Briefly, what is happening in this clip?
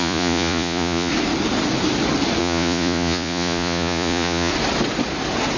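Heavy rain and hail falling on a big-box store's roof, with water pouring through the ceiling and splashing onto the floor: a steady, dense rushing with scattered small ticks.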